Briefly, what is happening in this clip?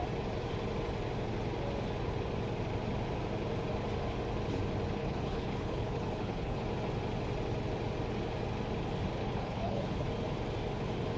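Steady engine and cabin noise inside a New Flyer Xcelsior XN40 natural-gas city bus.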